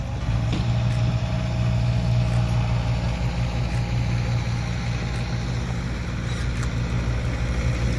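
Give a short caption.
An engine running steadily with a low, even hum, shifting slightly in pitch a couple of times.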